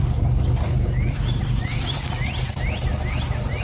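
A bird calling, a run of about six quick rising chirps about a second in through near the end, over a steady low rumble.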